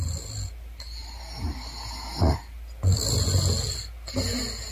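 A woman snoring: low snores drawn out over long breaths, with one short, much louder snort about two seconds in.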